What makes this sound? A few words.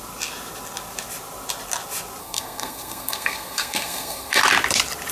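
pen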